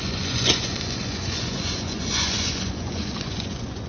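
Chicken breasts sizzling on the grate of a charcoal Weber Smokey Joe grill as they are turned with metal tongs, with two sharp clicks of the tongs on the grate in the first second and the hiss swelling briefly about halfway through.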